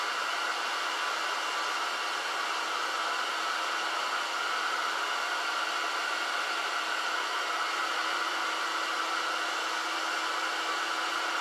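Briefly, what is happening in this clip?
Grizzly surface grinder's spindle motor running with the grinding wheel spinning at speed while the wheel is trued against a diamond dresser.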